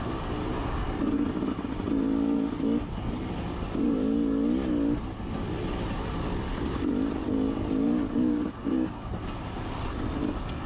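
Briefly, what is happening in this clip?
2024 Husqvarna TE300 single-cylinder two-stroke dirt bike engine being ridden on a trail. The revs climb and drop again and again.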